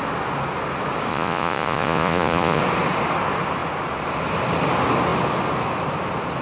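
Ocean surf: a steady wash of breaking waves, swelling a little about two and a half seconds in and again after five.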